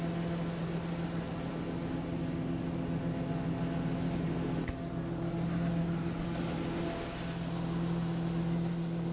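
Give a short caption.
John Deere 9570 STS combine running with a steady machine hum while its unloading auger empties corn from the grain tank. The hum shifts a little in pitch and level a few times.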